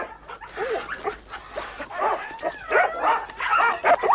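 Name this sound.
dog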